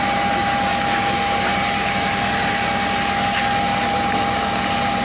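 Fire engine's pump running with a steady hum and a constant high whine, under the rush of a hose spraying a water fog.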